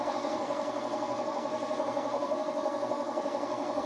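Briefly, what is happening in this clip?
Steady hum of a running motor, level and unchanging.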